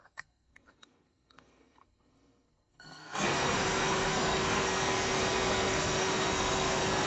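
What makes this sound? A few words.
electric drill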